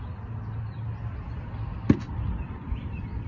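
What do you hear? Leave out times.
Outdoor ambience.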